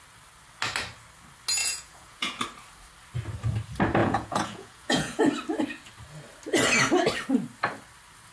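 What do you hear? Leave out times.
Kitchen handling sounds while seasoning a frying pan.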